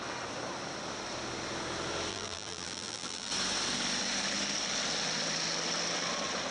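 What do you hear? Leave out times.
A car passing over a cobbled road.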